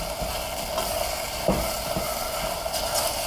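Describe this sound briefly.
A wooden spoon stirring sliced mushrooms and tomatoes in hot oil in a stainless steel pot. Under the steady sizzle of frying there are frequent, irregular knocks of the spoon against the pot.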